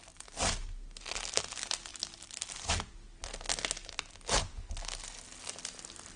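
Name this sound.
slime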